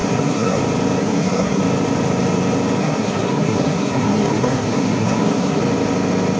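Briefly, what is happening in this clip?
A zero-turn riding mower's engine running steadily at an even speed.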